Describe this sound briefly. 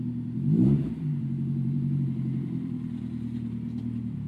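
Honda S2000's 2.0-litre four-cylinder engine idling and creeping at low speed through an aftermarket GReddy Ti-C single catback exhaust.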